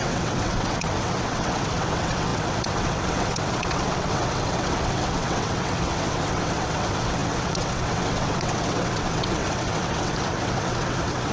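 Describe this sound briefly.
Steady rain falling.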